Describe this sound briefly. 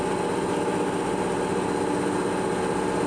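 Machinery of a honeycomb-panel PUR laminating line running: a steady hum with several whining tones.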